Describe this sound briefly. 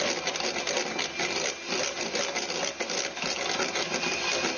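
Electric hand mixer whisking egg yolks with sugar and cornflour in a bowl: the motor whines at a steady speed while the beaters rattle rapidly against the bowl.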